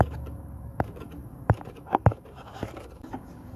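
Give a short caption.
Irregular sharp clicks and light taps, about a dozen in all, with faint scraping, as a hand holds and shifts against a resin bust and its head.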